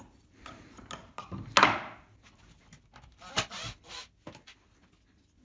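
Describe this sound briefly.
Wooden parts of a hand-built model car's differential and brake calipers being taken off and handled: scattered knocks and clatters of wood on wood.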